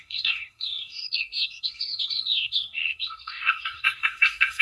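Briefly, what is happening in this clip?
Small songbirds chirping and singing continuously in rapid high notes.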